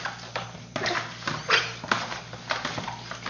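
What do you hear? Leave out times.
Hands squeezing and turning raw chicken pieces with lime in a plastic basin.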